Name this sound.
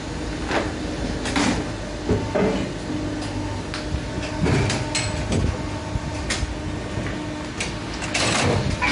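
injection moulding machine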